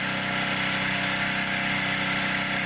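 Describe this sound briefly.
Engine-driven pressure washer running steadily, its motor note under the hiss of the high-pressure water spray.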